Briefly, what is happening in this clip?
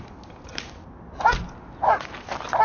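Three short honks in quick succession, each bending in pitch, after a stretch of faint scattered noises.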